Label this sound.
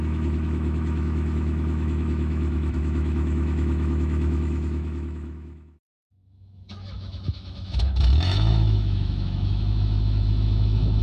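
car exhaust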